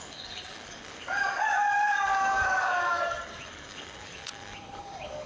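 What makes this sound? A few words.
rooster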